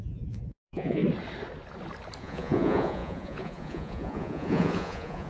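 Water sloshing and splashing in a pool as an elephant shifts about in it, swelling three times about two seconds apart.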